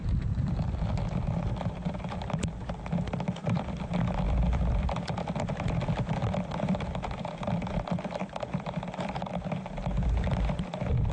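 Rain pattering close to the microphone, a dense, irregular run of small ticks and taps over a steady hiss.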